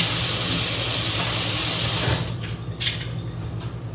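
Water running from a kitchen tap for about two and a half seconds, then shut off, followed by a light knock.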